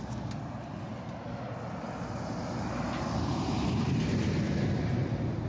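Rumbling wind and road noise from riding a bicycle along a wet road, with a vehicle passing about three and a half seconds in, its sound swelling and then fading.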